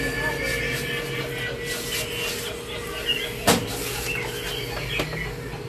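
Double-edged razor blade scraping along the glass edge of an LCD panel to lift its polarizer film, with a sharp click about three and a half seconds in and a smaller one a little later, over a steady low hum.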